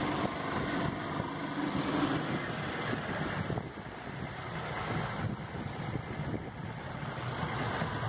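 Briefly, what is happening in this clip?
Outboard motor of a small boat running steadily under way, with the rush of water and wind over it.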